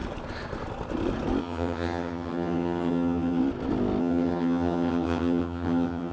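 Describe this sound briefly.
Dirt bike engine revving up and down under load while climbing a rocky slickrock trail.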